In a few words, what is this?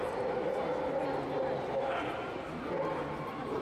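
dog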